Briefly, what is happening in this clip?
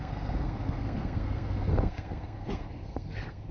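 Vehicle engine idling with a steady low rumble.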